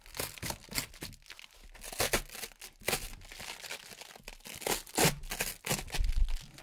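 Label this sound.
velcro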